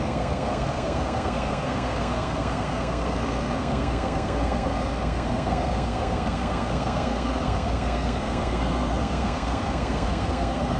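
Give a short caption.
Truck-mounted road sweeper on a Ford Cargo chassis running as it sweeps: its engine, sweeping brushes and suction machinery make a steady drone and hiss, with a steady whine on top. It gets louder as the sweeper comes closer.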